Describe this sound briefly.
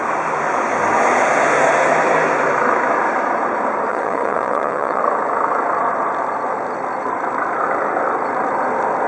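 Eurocopter EC 135 police helicopter flying at low altitude, a steady rotor and turbine noise.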